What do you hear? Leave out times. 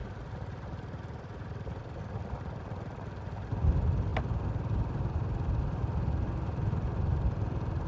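Engines of road-paving machinery and vehicles running steadily.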